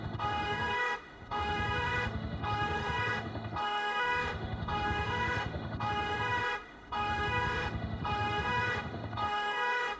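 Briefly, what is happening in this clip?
Diesel locomotive air horn sounding a chord of several notes in repeated long blasts, over a low engine rumble; the horn breaks off briefly a few times.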